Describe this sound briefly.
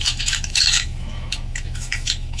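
Cleaning rod pushing a cotton patch back and forth through a pistol barrel: short scratchy rasps that come in irregular clusters with short pauses between them. This is bore-cleaning with patches.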